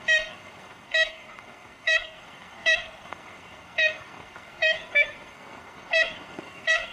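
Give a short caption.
Ivory-billed woodpecker calling.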